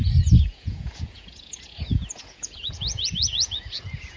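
Wild birds calling and chirping, with a quick run of about six rising whistled notes about three seconds in. Low rumbling thumps come in under them, loudest in the first second.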